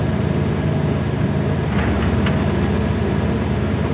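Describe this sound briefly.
ED4M electric multiple unit running along the line: a steady hum with constant tones over wheel and track noise.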